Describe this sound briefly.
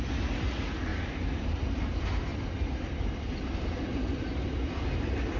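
Freight train rolling past: a steady heavy rumble of steel wheels on the rails, with occasional irregular clacks as wheels cross rail joints.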